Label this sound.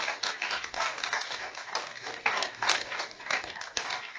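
applause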